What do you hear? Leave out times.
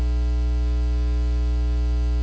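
Steady low electrical mains hum with a faint buzz above it, unbroken through a pause in speech: hum picked up by the recording or sound system.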